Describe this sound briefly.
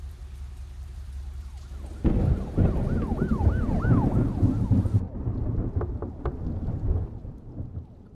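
Thunder-like rumble with a hiss like rain.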